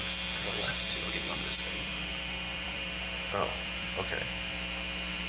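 Steady electrical mains hum in the sound system, with faint murmuring and a few small clicks, and a brief spoken "oh, okay" about three and a half seconds in.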